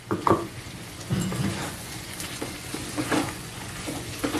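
Brinjal pieces sizzling as they fry in a kadai, stirred and scraped with a wooden spatula, with a few knocks of the spatula against the pan, the loudest about half a second in.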